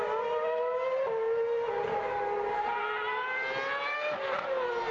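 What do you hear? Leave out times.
2012 Formula One 2.4-litre V8 engines at high revs.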